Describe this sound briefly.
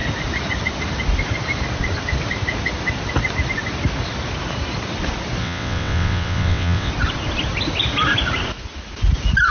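Wild birds calling.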